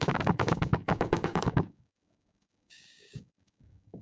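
Fast, even tapping, about eight to ten sharp taps a second, that stops abruptly about two seconds in. Then near quiet with a couple of soft, dull thuds as the kinetic sand drops and slumps onto the table.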